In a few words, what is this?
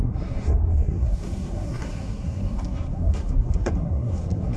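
footsteps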